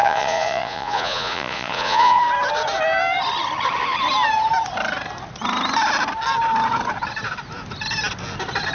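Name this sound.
penguin chick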